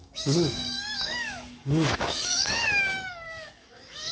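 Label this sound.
kitten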